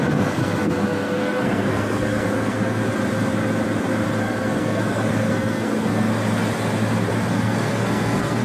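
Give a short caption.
Wind buffeting the microphone and water rushing and splashing along a sailing trimaran's hulls.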